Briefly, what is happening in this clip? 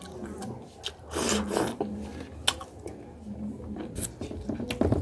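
Close-miked chewing of fish and rice, with many irregular wet lip smacks and mouth clicks and a few louder stretches of chewing.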